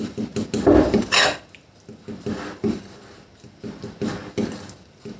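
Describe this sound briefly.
A metal spoon stirring and beating thin dumpling batter in a ceramic bowl.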